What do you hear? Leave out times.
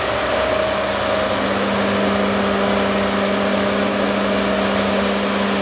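John Deere X9 combine harvesters running while harvesting wheat.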